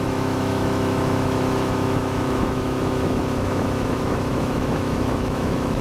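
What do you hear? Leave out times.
Motorboat engine running at speed while towing an inner tube, its pitch stepping and dipping a few times.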